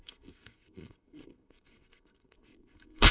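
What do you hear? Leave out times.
Plastic surprise-egg wrappers crinkling and tearing by hand, with scattered small plastic clicks and rustles as the capsules are opened and toy cars taken out.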